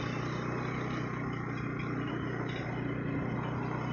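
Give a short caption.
Motorcycle riding steadily along a road: a constant engine hum mixed with road and wind noise on the microphone.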